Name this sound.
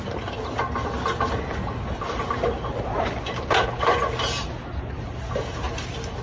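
ladder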